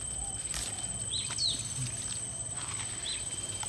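A bird calling: two quick arched chirps about one and a half seconds in and a fainter one near the end, over a steady thin high-pitched tone, with a single sharp tap just under a second in.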